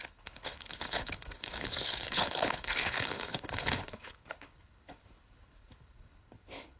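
Shiny plastic wrapper of a Donruss football trading-card pack being torn open and crinkled: a dense crackling that lasts about four seconds and is loudest in its second half. After it, a few faint clicks as the stack of cards is handled.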